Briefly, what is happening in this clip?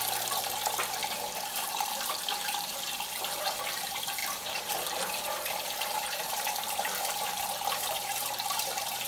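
Water running steadily from a faucet and a hose, pouring and splashing into the metal funnels and copper basins of a metal fountain sculpture.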